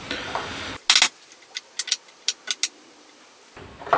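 Hammer tapping the RA axis shaft of a Skywatcher NEQ6 mount back into its housing with the new timing pulley: three hard, quick taps about a second in, then a run of lighter clicks.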